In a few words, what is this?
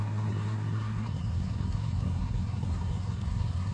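tractor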